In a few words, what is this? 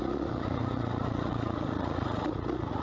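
dirt bike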